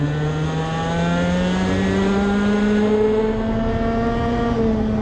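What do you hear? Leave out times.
IAME X30 125cc two-stroke kart engine heard onboard at racing speed.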